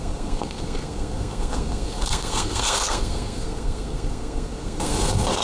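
Sheets of paper rustling and crinkling as they are handled: a couple of short rustles about halfway through, then a longer stretch of rustling near the end.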